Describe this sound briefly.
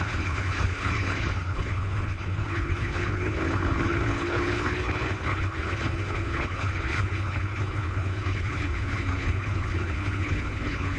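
Honda RC51's V-twin engine at track speed, its pitch climbing and falling repeatedly with throttle and gear changes.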